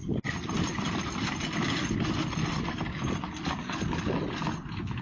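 Four-wheeled horse-drawn carriage rattling over turf behind a trotting horse, with hoofbeats mixed into the rattle. The sound cuts out briefly about half a second in.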